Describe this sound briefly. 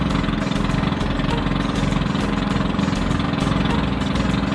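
Small engine of a motorised outrigger fishing boat running steadily under way.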